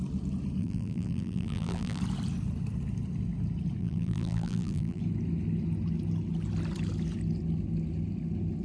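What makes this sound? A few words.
lake waves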